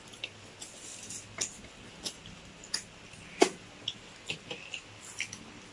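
Scattered small clicks and crunches of french fries being chewed and handled over an aluminium foil tray, with one sharper, louder click a little past halfway.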